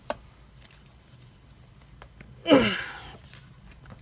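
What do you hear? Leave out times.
Hand-squeezed hole-punch pliers snapping through thick card.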